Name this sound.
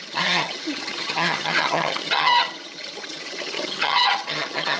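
goose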